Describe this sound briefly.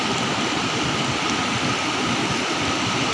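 Shallow rocky stream rushing over stones, a steady even rush of water. A thin steady high tone runs under it.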